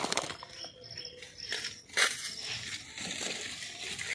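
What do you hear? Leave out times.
A few faint, short bird chirps over quiet outdoor air.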